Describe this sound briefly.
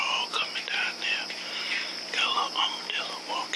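A steady, high-pitched chorus of night insects runs throughout. Over it, soft whispering comes in short runs several times.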